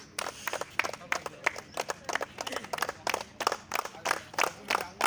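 A small group of people clapping their hands, several sharp claps a second in an uneven rhythm.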